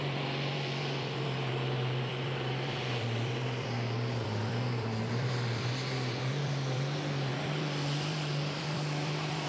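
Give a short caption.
Hot farm class pulling tractor's engine at full throttle, dragging a weight-transfer sled. The engine note holds steady.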